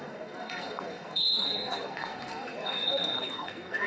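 A referee's whistle blown in a wrestling hall: a sharp, loud blast about one and a half seconds in, then a fainter, longer blast about three seconds in, over background shouting and voices.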